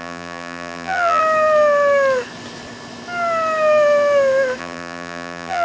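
Dog crying in long, drawn-out whines: three of them, each sliding slowly down in pitch and dropping off at the end, the third starting near the end.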